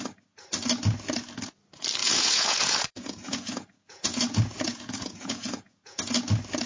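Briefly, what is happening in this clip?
Kitchen handling sounds: scattered thunks and knocks of cupboard doors and dishes.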